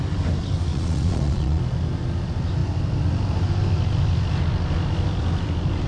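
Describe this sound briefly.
An engine idling steadily with a low, even hum.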